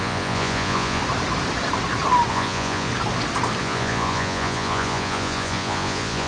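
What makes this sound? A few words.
rain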